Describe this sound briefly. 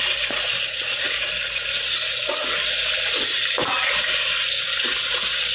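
Mutton (goat meat) pieces sizzling in oil in a non-stick pan over a high flame, their released water frying off. A steel spoon stirs and scrapes through the meat, clicking against the pan now and then.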